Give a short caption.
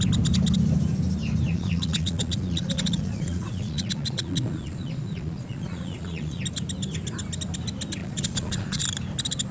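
Woodpecker (pelatuk beras) calling: quick runs of sharp, high, chattering notes, repeated again and again, over a low steady background hum.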